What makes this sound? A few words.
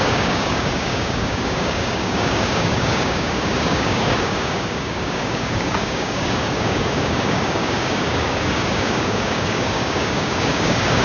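ocean waves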